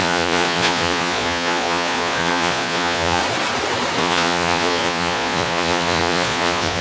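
Steady rushing outdoor ambience, like running water, with two brief sharp snaps about one second and four seconds in as branches and undergrowth are handled.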